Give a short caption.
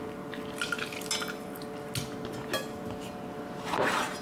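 Scattered knocks and clinks of lemon prep: squeezed lemon halves dropping into a stainless steel saucepan and a chef's knife cutting a lemon on a wooden cutting board.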